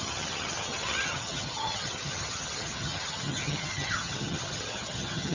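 Steady rush of a waterfall, with a few faint short high chirps over it.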